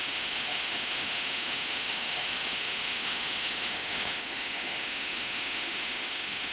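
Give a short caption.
Lego Technic plastic gearbox driven by a Power Functions electric motor, its gears meshing in a steady high whir.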